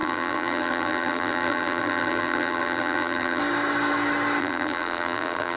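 1990 Hoover Concept One upright vacuum cleaner running on carpet: a steady motor whine that steps slightly higher in pitch about four and a half seconds in.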